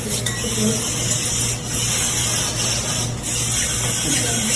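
Classroom room noise from a phone recording: a steady hiss and low hum, with faint voices in the background.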